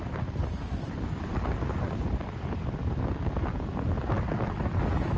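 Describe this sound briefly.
Wind buffeting the microphone of a rider on a moving motorbike, a heavy low rush with road and traffic noise underneath, growing slightly louder.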